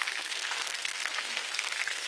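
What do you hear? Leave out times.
Breadcrumb-coated fish fingers deep-frying in hot oil in a large iron kadai: a dense, steady crackling sizzle.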